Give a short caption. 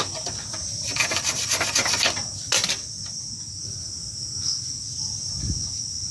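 Hands working on a weighing scale's circuit board: a few sharp clicks and taps.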